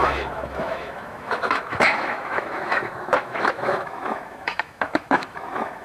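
Skateboard wheels rolling on smooth concrete, with sharp clacks of the board striking the ground, loudest about one and a half seconds in and in a quick run of several around the middle to later part.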